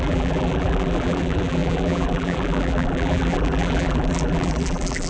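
Steady rushing of wind on the microphone over the wash of ocean surf, with a brighter hiss near the end.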